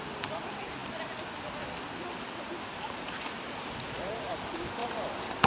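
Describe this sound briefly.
Basketball bouncing on an outdoor asphalt court.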